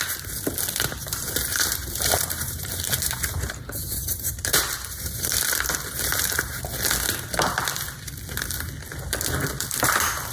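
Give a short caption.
Hard blocks of Z-Athletic gym chalk crushed and crumbled between bare hands: a dense run of dry crunching and crackling, with a number of sharp snaps as chunks break.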